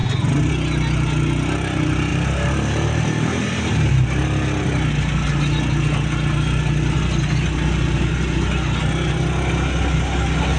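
Motorcycle engine of a tricycle running steadily under way, its low hum wavering about two and a half to three and a half seconds in before settling again.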